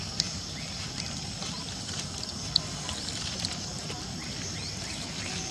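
Steady outdoor background noise with a few brief, high-pitched chirps or ticks, about three in all.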